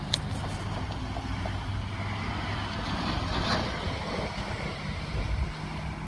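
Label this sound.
engine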